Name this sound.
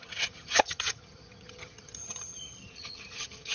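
knife chopping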